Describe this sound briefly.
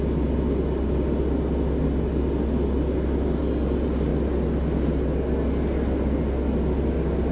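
Steady low mechanical drone of running machinery.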